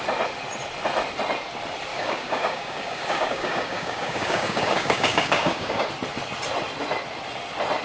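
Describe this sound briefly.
JR Freight EF210 electric locomotive and its long train of container wagons passing close by at speed, wheels clattering over the rail joints in rapid repeated clicks. The level-crossing alarm bell is ringing.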